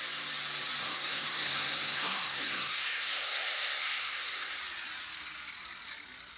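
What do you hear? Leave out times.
A handheld electric power tool working fiberglass runs at full speed.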